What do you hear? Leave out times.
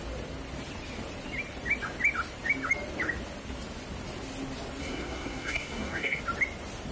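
Yellow-vented bulbul (trucukan) singing.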